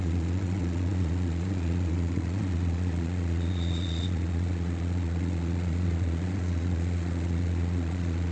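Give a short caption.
Car engine idling with a steady high-pitched whistle over its hum.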